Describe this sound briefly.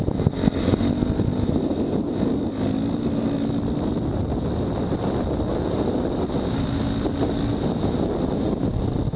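Motorcycle engine running hard at speed, its pitch climbing as it accelerates and dropping as it slows, with heavy wind noise on the microphone.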